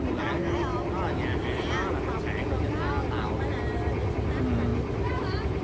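Tour boat's engine running with a steady low drone, with passengers chattering over it.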